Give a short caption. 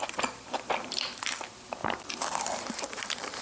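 Close-miked chewing of Krispy Kreme doughnuts: a dense, irregular run of mouth clicks and smacks.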